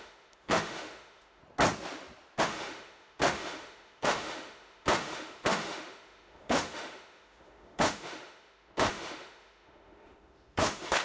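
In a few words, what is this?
rifle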